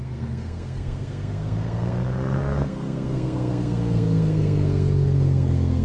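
Racing motorcycle engine on a circuit: the revs climb, break off sharply about two and a half seconds in, then the pitch slides slowly down, over a steady low engine drone.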